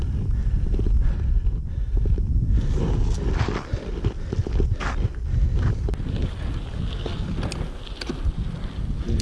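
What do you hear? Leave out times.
Wind buffeting a helmet- or bar-mounted action camera's microphone as a mountain bike rides a dry dirt singletrack. Many clicks and knocks come through, the bike rattling over bumps.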